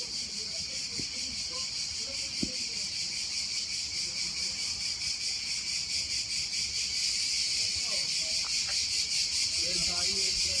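Insects chirring in the heat, a steady high-pitched drone that pulses rapidly.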